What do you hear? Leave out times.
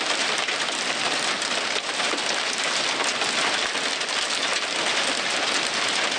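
Heavy rain mixed with hail pelting down, a dense steady patter of countless small impacts.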